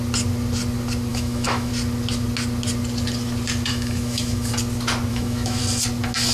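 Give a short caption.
Wooden tongue depressor rubbed along the fin-to-body-tube joint of a model rocket to transfer marker ink along the fillet line.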